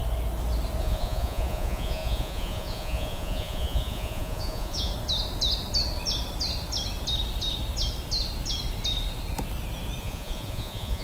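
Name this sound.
songbird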